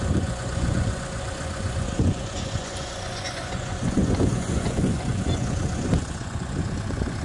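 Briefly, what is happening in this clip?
Kubota M6040SU tractor's diesel engine idling.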